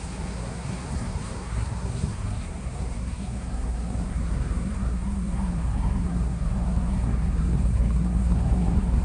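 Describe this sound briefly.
1994 BMW 3 Series (E36) inline-six engine idling steadily, real quiet.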